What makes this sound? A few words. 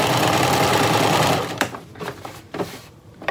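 sewing machine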